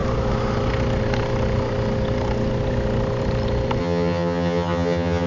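Recycled computer-printer stepper motors, driven by EasyDriver boards, running with a steady hum and a steady whine over it, with a few faint ticks.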